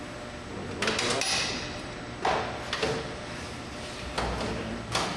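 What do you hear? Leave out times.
Sharp knocks and rattles of hardware being handled, most likely shelf parts on a Dorner 5200 conveyor being moved and set.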